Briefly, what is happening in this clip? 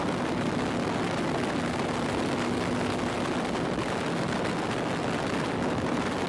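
Wind rushing over the microphone while riding a Can-Am Spyder three-wheeler, with its engine running at a steady cruise underneath.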